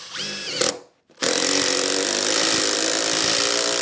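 Power drill driving a 4-inch screw down through the thermal break of an aluminium bifold door sill. A short burst with a brief rising whine comes first, then the drill runs steadily from about one and a half seconds in until it stops at the end.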